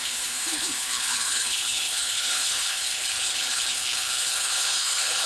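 Cordless electric fabric cutter running steadily while slicing through fibreglass chopped strand mat, a constant motor whine that grows a little louder near the end.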